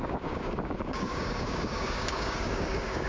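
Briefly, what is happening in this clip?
Wind rushing over the microphone and road noise from a Super 73 electric bike riding along steadily. A faint whine drifts slightly in pitch underneath.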